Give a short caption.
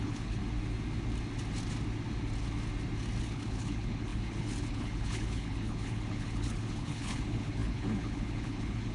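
Steady low cabin noise of a Boeing 787 Dreamliner, engines and airflow heard from inside the passenger cabin, even in level throughout.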